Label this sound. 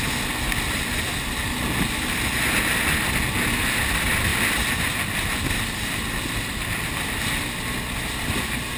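wind and water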